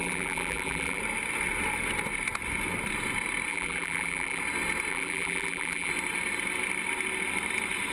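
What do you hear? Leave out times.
Engine of a tube-frame 4x4 off-road buggy running continuously, heard close up from a camera mounted on its roll cage.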